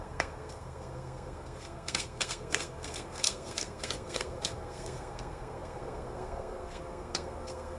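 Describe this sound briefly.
A deck of tarot cards being shuffled by hand.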